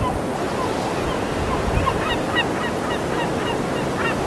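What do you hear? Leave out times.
Gulls calling.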